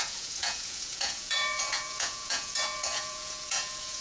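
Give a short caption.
Food sizzling in a frying pan, with a metal utensil clinking and scraping against the pan in quick, irregular strokes; a few clinks ring on briefly like struck metal.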